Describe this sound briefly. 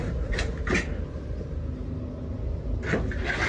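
Someone moving about in an attic: scraping and rubbing on wood with a few sharp knocks, over a steady low rumble.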